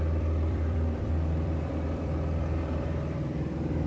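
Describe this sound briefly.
Single-engine light bush plane's piston engine and propeller heard from inside the cabin, running at moderate power.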